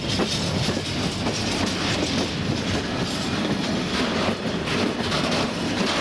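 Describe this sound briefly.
Freight wagons rolling past at close range: steel wheels rumbling along the rail, with a steady scatter of clicks and knocks from the wheels and running gear.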